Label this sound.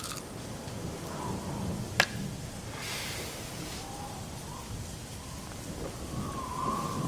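thunderstorm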